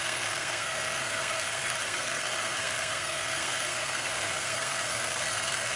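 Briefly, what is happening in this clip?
Mini lathe running with a wood block spinning in its chuck, while a flexible-shaft rotary grinder mounted on the tool post cuts into it: a steady machine whine over a high hiss.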